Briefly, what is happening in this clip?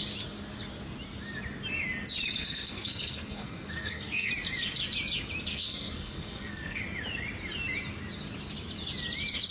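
Small songbirds singing and chirping.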